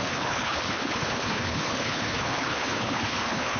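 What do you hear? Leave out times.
Small forest creek tumbling over rocks in a little cascade.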